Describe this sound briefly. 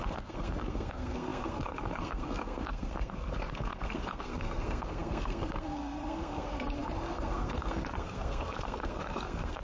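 Kona Stinky full-suspension mountain bike clattering and rattling over roots and dirt on a fast descent, with tyre noise and wind buffeting the camera microphone.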